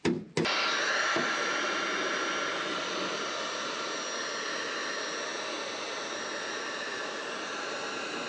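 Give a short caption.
A few light knocks.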